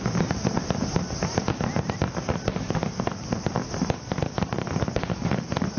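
A dense barrage of aerial fireworks shells bursting in quick succession: a continuous run of sharp bangs and crackles, many each second, with no pause.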